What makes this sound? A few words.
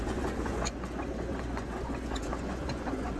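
bulldozer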